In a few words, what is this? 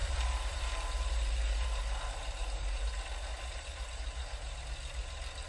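aircraft engine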